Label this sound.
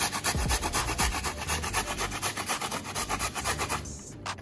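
grater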